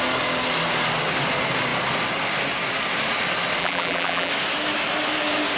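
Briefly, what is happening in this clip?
Chevrolet super stock diesel pulling truck running flat out while dragging a pulling sled.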